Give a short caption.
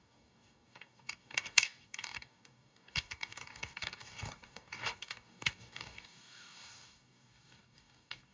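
Irregular small clicks and taps of a plastic toy car being handled and set down on a wooden floor.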